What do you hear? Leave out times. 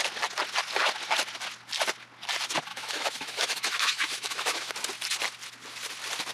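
Blue painter's tape being peeled and torn off, and clear plastic wrap crinkling as it is pulled away from a vase, in irregular bursts of tearing and rustling.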